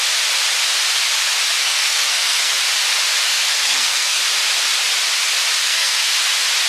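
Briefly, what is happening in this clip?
Steady rushing of a waterfall: a constant, even hiss of falling water.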